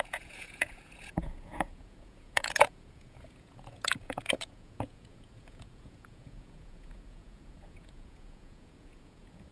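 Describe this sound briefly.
Shallow seawater splashing and sloshing right against a GoPro held at the surface.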